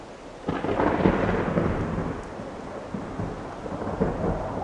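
Storm sounds: a clap of thunder about half a second in that rumbles on and slowly fades, over a steady hiss of rain.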